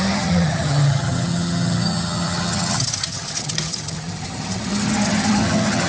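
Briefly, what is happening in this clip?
A 4x4 SUV's engine revving hard as it fords a muddy stream.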